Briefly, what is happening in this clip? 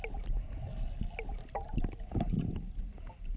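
Muffled underwater sound picked up by a camera in a housing on a freediver's chest: steady low thuds and rubbing from her body and the housing.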